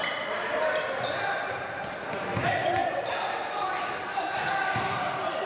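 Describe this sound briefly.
Basketball game on a hardwood gym floor: the ball bouncing as it is dribbled, sneakers squeaking, and indistinct calls from players and onlookers, all echoing in the large hall.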